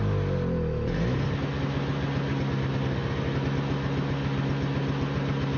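Toro Snow Commander snowblower's 7 hp Briggs & Stratton single-cylinder engine running after its ignition coil (magneto) was replaced. Its speed drops over about the first second, then it runs steadily.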